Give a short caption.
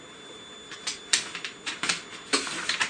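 Irregular clicks and small knocks of test leads and tools being handled on a workbench.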